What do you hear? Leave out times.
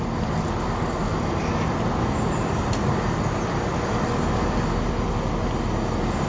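EMR Class 170 Turbostar diesel multiple unit running into the station and drawing up at the platform, its underfloor diesel engines growing steadily louder as it nears.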